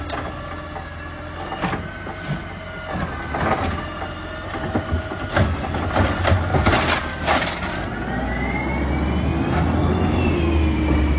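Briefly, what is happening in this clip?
Automated side-loader garbage truck working curbside carts.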